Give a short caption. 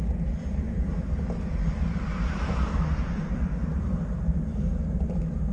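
A motor vehicle's engine running steadily with road and wind rumble as it drives up the road.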